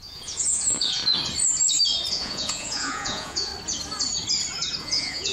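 Small songbirds chirping and singing, many short high calls following one another quickly, over faint outdoor background noise.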